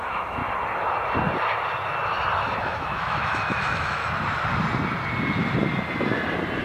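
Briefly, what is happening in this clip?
Embraer ERJ-145 regional jet's two rear-mounted Rolls-Royce AE 3007 turbofans running as it lands.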